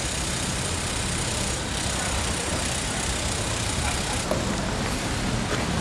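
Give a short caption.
Steady city street traffic noise, a low rumble of passing vehicles.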